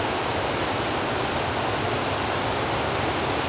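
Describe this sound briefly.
A waterfall cascading down tiers of rock ledges, flowing steadily: an even, unbroken rush of water.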